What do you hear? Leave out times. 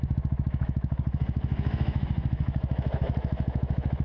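KTM Duke 690's single-cylinder four-stroke engine being ridden over rough ground, its revs rising and falling.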